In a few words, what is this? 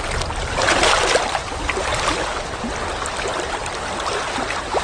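water lapping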